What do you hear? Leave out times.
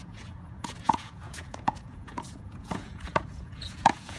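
Small rubber handball being slapped by bare hands and smacking off the concrete wall and court during a one-wall handball serve and rally: a string of sharp smacks.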